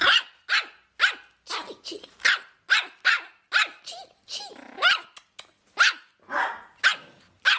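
Havanese puppy barking in a steady run of short, high-pitched yaps, about two a second: play barking while crouched in a play bow.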